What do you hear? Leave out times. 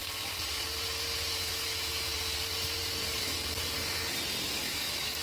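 Hand hammer striking a red-hot machete blade on a steel anvil.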